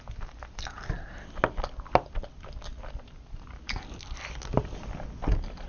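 Close-miked chewing and wet mouth sounds from eating handfuls of curry-soaked rice, with irregular sharp lip smacks and clicks.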